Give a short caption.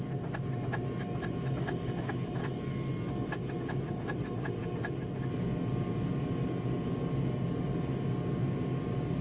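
Forging press running steadily, a loud low mechanical drone, as it squeezes a red-hot wootz steel bar.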